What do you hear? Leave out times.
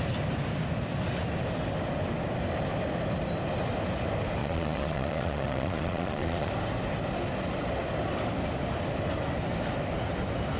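Canadian Pacific double-stack container freight train rolling steadily across a steel trestle bridge: a continuous, even rumble of wheels on rail.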